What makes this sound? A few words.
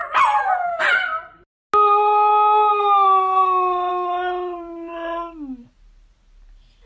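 dog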